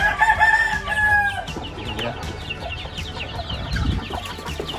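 A rooster crows once, a drawn-out call starting about a third of a second in and lasting about a second and a half, over many chickens chirping and clucking throughout.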